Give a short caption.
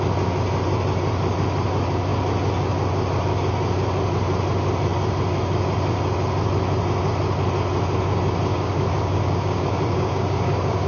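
Diesel-electric locomotive, an Alsthom AHK, idling steadily with a constant hum.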